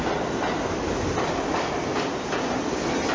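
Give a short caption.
Bombardier R142 subway cars rolling along the track, a steady rumble with frequent clicks of the wheels over the rail joints.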